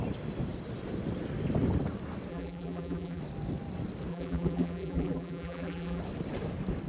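Wind buffeting the microphone over the sea washing against a stone breakwater, a steady rumbling hiss with small irregular knocks.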